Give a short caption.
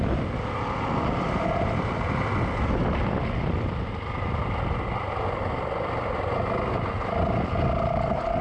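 Yamaha dirt bike engine running under way on a dirt trail, heard from a camera mounted low on the bike, with rough-ground rumble and wind on the microphone. The engine note holds steady for stretches and drops away between them as the throttle changes.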